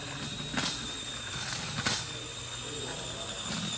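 A tiny 1/24-scale SCX24 RC pull truck runs steadily under load as it drags a weighted pulling sled over dirt: its Micro Komodo brushless motor and small gears make a mechanical whir with a thin high whine. Two sharp clicks come about one and two seconds in.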